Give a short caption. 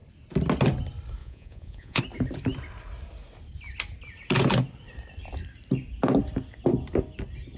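Plastic quick-release bar clamps and spring clamps being unclamped from a glued brake band and set down on a wooden workbench.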